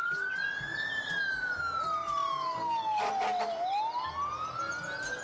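Fire truck siren wailing. The tone climbs over about a second, falls slowly for nearly three seconds, then climbs again. A brief burst of other noise cuts in about halfway through.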